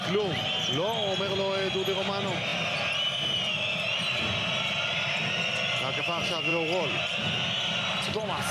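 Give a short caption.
Basketball being dribbled and bouncing on a hardwood court during live play, over continuous arena crowd noise with many voices shouting.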